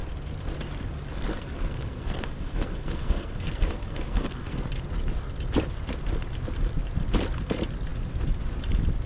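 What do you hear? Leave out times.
Brompton folding bicycle being ridden: a steady low rumble of tyres and wind, with irregular sharp clicks and rattles from the bike throughout.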